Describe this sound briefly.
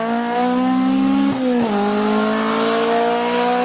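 Opel rally car engines at full throttle, revving up and dropping through gear changes over and over as the cars drive hard through a stage.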